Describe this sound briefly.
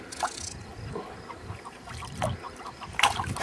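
A hooked fish splashing at the water's surface as it is reeled in beside the boat: a few short, separate splashes over a faint low rumble.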